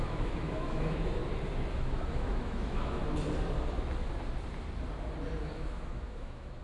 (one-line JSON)
{"title": "新竹縣游泳館, Zhubei City - Walk through the passage between buildings", "date": "2017-05-07 14:21:00", "description": "Walk through the passage between buildings, Traffic sound", "latitude": "24.82", "longitude": "121.02", "altitude": "33", "timezone": "Asia/Taipei"}